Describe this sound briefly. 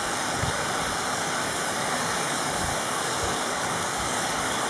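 Small hail and graupel falling steadily, a dense even hiss of ice pellets striking roofs and the ground.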